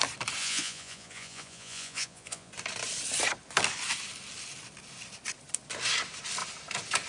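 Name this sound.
paper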